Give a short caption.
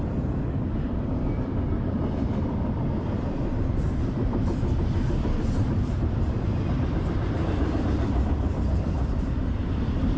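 Double-stack intermodal freight cars rolling past on the rails: a steady, loud rumble of steel wheels on track.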